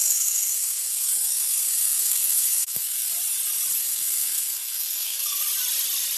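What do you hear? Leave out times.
Stick arc welding.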